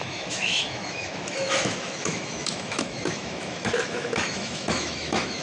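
A hammer striking the wooden shuttering planks of a brick plinth beam: sharp separate knocks, irregular, about two a second, starting about one and a half seconds in over outdoor background noise.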